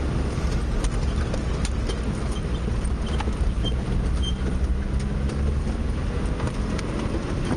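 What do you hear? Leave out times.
Vauxhall Frontera Sport driving along a dirt forest track, heard from inside the cab: a steady low engine and tyre rumble with scattered light clicks and rattles.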